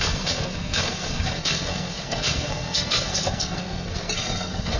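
A vehicle engine idling as a steady low rumble, with irregular sharp metallic clicks and knocks over it.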